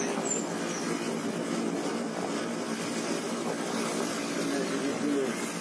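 Indistinct voices over steady outdoor background noise.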